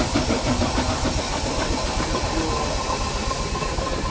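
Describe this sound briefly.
Steam rollers and traction engines moving off under steam.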